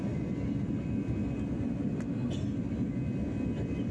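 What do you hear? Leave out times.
Steady in-cabin drone of an Airbus A320 in flight during climb-out: engine and airflow noise through the fuselage, a low rumble with a few faint steady whining tones above it.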